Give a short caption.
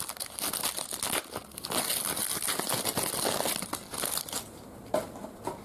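Foil wrapper of a trading-card pack being torn open and crinkled by hand.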